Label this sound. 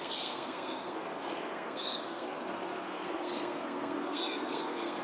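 birds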